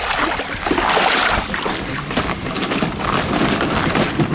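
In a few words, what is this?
kayak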